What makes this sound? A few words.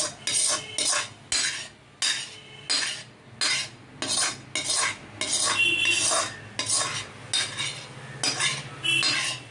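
spoon and pan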